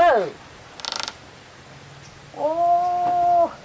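A woman's voice calling out without clear words: a short call that rises and falls, then a long call held on one steady pitch for about a second. A brief hiss comes between the two calls.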